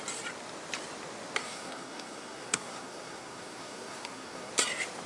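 Spoon clicking and scraping against a small metal camp pot while eating: several irregular light ticks, the loudest group about four and a half seconds in, over a faint steady hiss.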